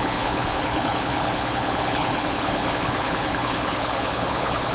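Tatra 8×8's twelve-cylinder diesel engine idling steadily. It is running after a top-end rebuild, with new piston rings fitted to cure blow-by that had been throwing oil out of the crankcase breather.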